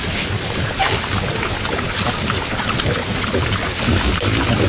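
A large herd of peccaries foraging together: a steady mass of rustling and low grunting with scattered small clicks, and one sharp click about four seconds in.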